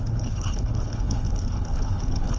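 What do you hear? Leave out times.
Low, steady road rumble inside a moving car, with scattered small clicks and crackles as food is eaten from a plastic bag.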